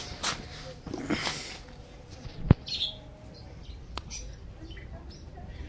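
Camera being handled and set in place: rustling and knocks, with one sharp click about halfway through and a lighter click later. A short bird chirp comes just after the sharp click.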